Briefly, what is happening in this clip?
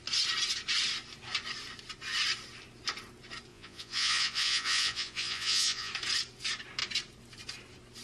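Fingers rubbing butter over a dark metal baking sheet to grease it.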